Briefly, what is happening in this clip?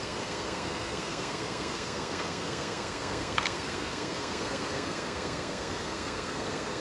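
Steady rush of water falling down a dam wall, an even hiss that doesn't change.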